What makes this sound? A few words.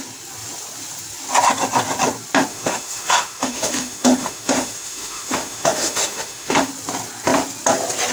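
spatula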